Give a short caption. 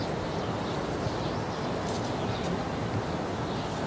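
Steady outdoor background hum with faint, scattered bird chirps.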